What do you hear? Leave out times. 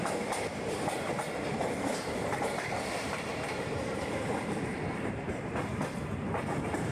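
Pakistan Railways Tezgam Express passenger coaches running along the track, heard from outside the coach side: a loud, steady rolling rumble of wheels on rails with frequent irregular clicks and clatter over the rail joints.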